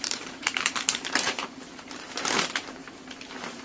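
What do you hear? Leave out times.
Clear plastic packaging being handled: crinkling and rustling with many quick clicks.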